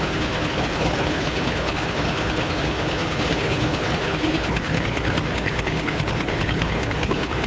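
MBO buckle folder running, feeding and folding sheets of a job run with the grain: a steady motor and roller hum, joined about four and a half seconds in by a fast, even ticking as the sheets go through.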